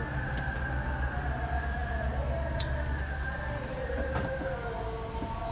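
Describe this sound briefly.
Steady low vehicle rumble with several wavering whining tones above it.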